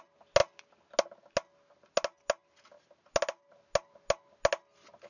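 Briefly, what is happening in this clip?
Wood chisel struck over and over, chopping a hexagonal recess into plywood for a nut.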